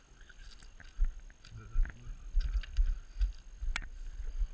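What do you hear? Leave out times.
Handling and movement noise while a landing net holding a pike is lifted from the water and carried over gravel: crunching footsteps, rustling mesh and clothing, and low thumps on the microphone.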